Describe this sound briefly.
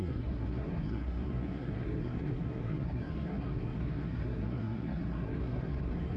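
Steady flight-deck noise of a Boeing 787-9 in flight: a continuous low rushing hum with no change.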